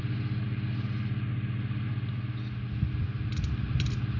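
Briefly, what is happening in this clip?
Steady low electrical hum throughout.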